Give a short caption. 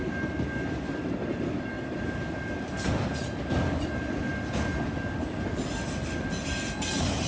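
Freight train of autorack cars rolling past at a grade crossing: a steady rumble of steel wheels on rail.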